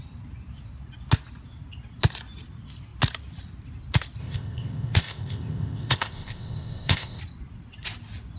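Eight sharp knocks, evenly spaced about once a second, the last one softer.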